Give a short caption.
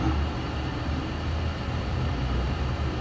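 Steady background noise: a low hum under an even hiss.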